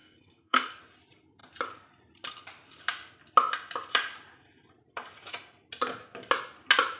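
A plastic blender jug knocking and tapping against the rim of a metal cooking pot as blended vegetables are shaken out of it. It makes about ten sharp, irregular knocks, coming closer together near the end.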